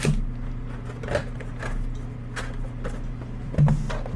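Trading-card packs and cards being handled: scattered light taps and rustles of foil wrappers and card stock about once a second, with a louder knock near the end, over a steady low electrical hum.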